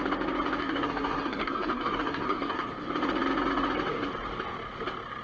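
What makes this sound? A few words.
dirt bike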